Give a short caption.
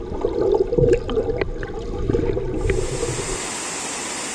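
Water heard from underwater in a waterfall pool: a muffled rumble of moving water and bubbles.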